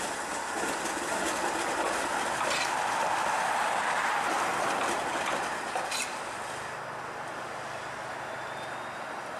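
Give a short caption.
Toronto TTC Flexity Outlook streetcar rolling past, its steel wheels clacking on the track with many sharp clicks. It grows steadily louder as it comes by.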